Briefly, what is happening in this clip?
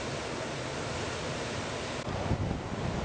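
Ocean surf breaking and washing in, a steady rushing noise, with wind on the microphone.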